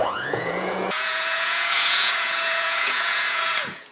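Electric hand mixer whisking batter in a bowl: the motor spins up with a rising whine, runs steadily, then winds down and stops near the end.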